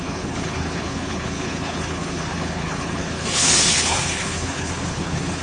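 Inside the cabin of a Heuliez GX 127 city bus: its Iveco Tector 6 six-cylinder diesel engine running with a steady low hum. A little past halfway comes a sharp hiss of compressed air from the bus's air system, lasting under a second.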